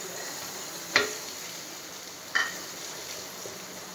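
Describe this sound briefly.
Masala and freshly added yogurt sizzling gently in a steel pan while being stirred with a wooden spatula, with three sharp clacks.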